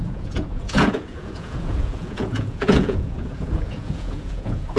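Steady low rumble of wind and sea around a small fishing boat, broken by three louder rushes about two seconds apart.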